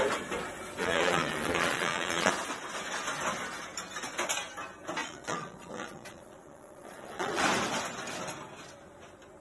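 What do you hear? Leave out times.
Crumpled scrap aluminium sheet scraping, crackling and rattling in loud irregular bursts as it is pulled out of the trailer load, with one last burst after a short lull. A steady low background hum runs underneath.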